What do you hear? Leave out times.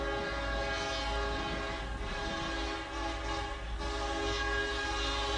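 Multi-chime air horn of a CSX SD50-3 diesel locomotive, a fouled Nathan K5HL, sounding a long, nearly continuous chord that grows louder as the train approaches.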